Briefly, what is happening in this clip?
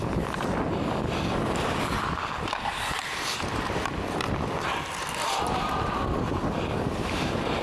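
Ice hockey skate blades scraping and carving on the ice, heard close up from a skating player, with sharp clicks of the stick handling the puck.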